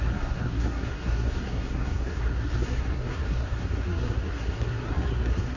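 Steady low rumble of outdoor urban background noise with a faint, thin high tone, and a few light clicks about five and a half seconds in.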